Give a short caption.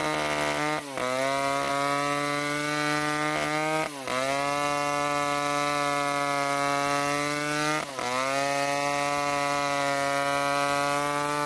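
Stihl two-stroke chainsaw revving up and held at high revs while cutting a felled tree trunk.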